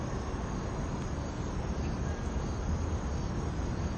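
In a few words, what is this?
outdoor ambience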